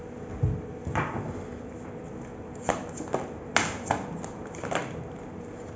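Tarot cards being handled and laid on a table: a soft thump under a second in, then a handful of sharp, separate taps and clicks as the deck and cards meet the tabletop.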